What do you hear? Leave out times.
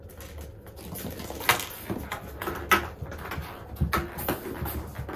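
Kittens scampering and playing on a tiled floor: irregular clicks and scuffles of paws and claws on tile.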